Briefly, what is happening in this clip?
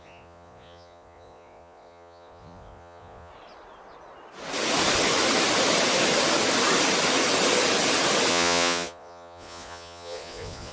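Running water trickling and splashing, like a stream and a small waterfall.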